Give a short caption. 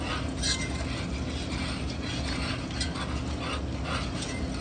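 Metal wire whisk stirring thick gravy in a cast iron skillet: a continuous rhythmic scraping and slapping against the pan, over a steady low hum.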